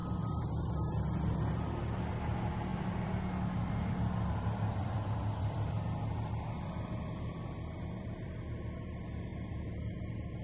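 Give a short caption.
Loaded dump truck's diesel engine running steadily as it rolls slowly over soft ground.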